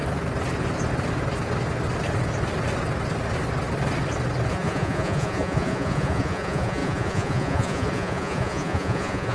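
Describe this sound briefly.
Truck diesel engine idling steadily, a constant low hum.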